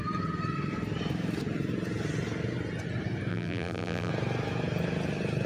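A small engine running steadily nearby: a low, even drone with a rapid pulse.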